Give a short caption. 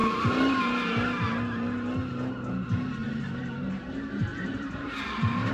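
Car spinning donuts: tires squealing on the asphalt in two long spells, with the engine held high in the revs.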